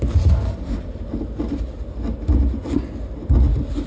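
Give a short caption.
A run of knocks and clunks with some light scraping.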